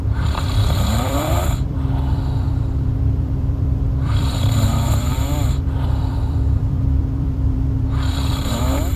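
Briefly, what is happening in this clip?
A young woman snoring in her sleep.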